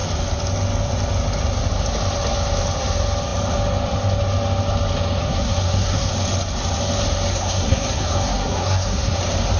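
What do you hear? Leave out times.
Sugarcane harvester and its accompanying tractor running steadily while working, giving a continuous low engine hum with steady higher machine whines that come and go.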